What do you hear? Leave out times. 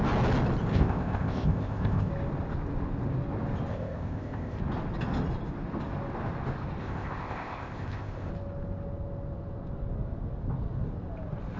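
Hidromek 390 excavator at work: its Isuzu six-cylinder diesel runs steadily with a constant tone under everything.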